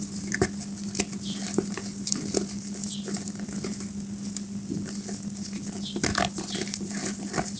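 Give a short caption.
Lumps of gym chalk crushed and crumbled by hand: irregular crunching and crackling as pieces break and powder sifts through the fingers.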